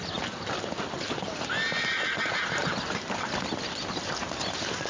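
Hoofbeats of a grey pony cantering on wet sand, with a horse's whinny about two seconds in that lasts a little over a second.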